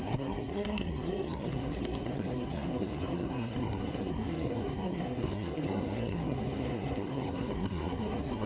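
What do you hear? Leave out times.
Honda CB1300 Super Bol d'Or's inline-four engine running at a steady expressway cruise, mixed with a constant rush of wind and road noise.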